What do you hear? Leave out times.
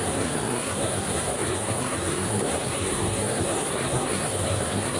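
Steady, unbroken rush of a waterfall splashing into a creek pool.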